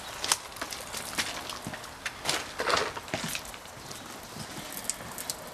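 Wet river pebbles knocking and rattling in a plastic bucket as it is lifted and carried, with footsteps on a wooden deck. There is a louder burst of rattling about two and a half seconds in.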